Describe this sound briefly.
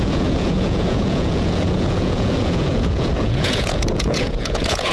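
A motor vehicle's engine speeding up.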